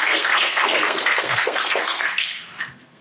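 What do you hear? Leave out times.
Audience applauding, many hands clapping at once.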